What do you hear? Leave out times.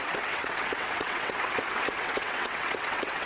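Audience applauding: many people clapping in a dense, steady patter that breaks out suddenly and holds at full strength.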